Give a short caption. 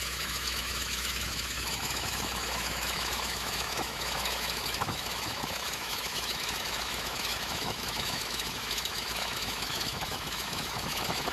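Wright Whirlwind R-760-8 seven-cylinder radial engine of a 1929 Taperwing WACO biplane idling steadily, turning a 99-inch Hamilton Standard propeller, on its first run after a complete restoration.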